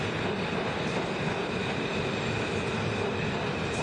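New York City subway train moving along a station platform: a continuous rumble of wheels on rail with a steady high-pitched whine over it.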